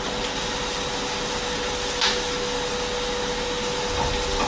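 Kitchen extractor fan running steadily, a constant rush with a faint steady hum. A single light click about two seconds in.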